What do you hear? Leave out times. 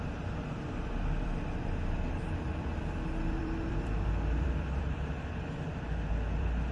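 Mexico City light-rail train in motion.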